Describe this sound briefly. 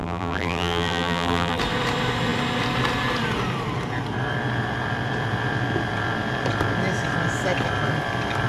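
KitchenAid tilt-head stand mixer with a wire whisk beating cream cheese, butter and powdered sugar.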